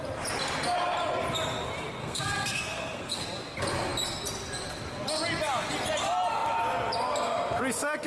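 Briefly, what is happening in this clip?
A basketball game in a large echoing gym: a ball bounces on the hardwood floor, and players and benches shout.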